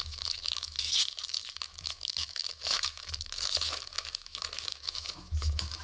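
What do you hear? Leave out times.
Foil trading-card pack wrapper being torn open and crinkled by hand, a dense crackling rustle.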